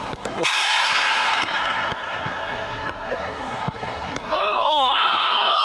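Sharp thuds of footballs being struck on an artificial pitch, several in quick succession, then a man shouting calls to a teammate near the end.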